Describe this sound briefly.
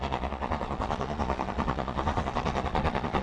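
Steam locomotive approaching with a train.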